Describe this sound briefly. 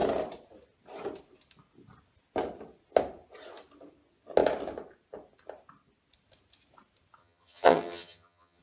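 A chow chow puppy rummaging headfirst in a wicker toy basket on a wooden floor, bumping it about.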